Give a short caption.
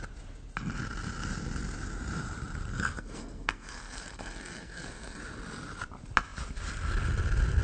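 Long fingernails scratching and scraping an empty cardboard toilet-paper tube held close to the microphone.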